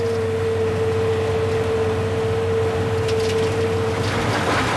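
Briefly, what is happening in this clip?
Skid steer loader running with a hydraulically driven Sweepster hopper broom sweeping gravel off asphalt.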